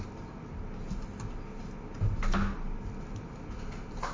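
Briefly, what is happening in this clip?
Light plastic clicks and rustles as a trading card is handled and slid into a rigid clear plastic top loader, with about five sharper ticks spread irregularly through.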